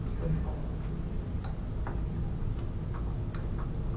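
Laptop keyboard typing: scattered, irregular key clicks over a steady low room hum.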